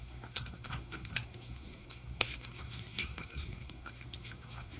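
A cat chewing food from a ceramic bowl: faint crunching with scattered small clicks, and one sharper click about halfway through.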